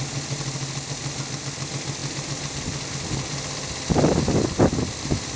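Model elbow engine running fast on about 40 psi: a steady hum over an even hiss, with a thumping from its cover vibrating. A short louder burst comes about four seconds in.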